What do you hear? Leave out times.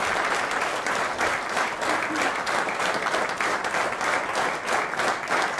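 Audience applauding steadily.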